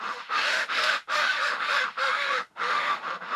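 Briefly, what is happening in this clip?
Mixed flock of domestic ducks, white Pekins and mallard-coloured Rouens among them, quacking loudly all together, many overlapping calls without a pause.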